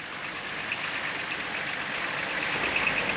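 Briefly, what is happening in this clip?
Off-road 4x4 engines revving as the vehicles push through deep mud, one vehicle after another with abrupt cuts between them. The engine pitch climbs and holds, dips and rises again.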